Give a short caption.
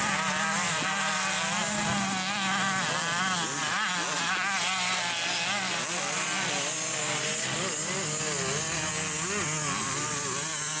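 Motocross dirt bike engines revving as they ride, their pitch rising and falling again and again through the gears, with several engines overlapping at times.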